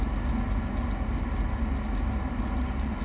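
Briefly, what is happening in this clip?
Piper Saratoga's six-cylinder Lycoming engine and propeller drone steadily, heard inside the cabin on approach, with airflow hiss over the airframe.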